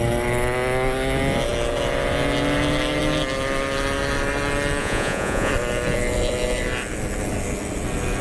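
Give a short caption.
Yamaha RX-King's two-stroke single-cylinder engine accelerating hard, its pitch rising in each gear and dropping back at each of about four upshifts.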